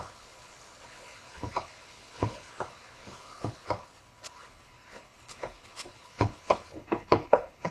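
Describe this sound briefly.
Wooden slotted spatula stirring ground beef and onions in a frying pan over a soft sizzle.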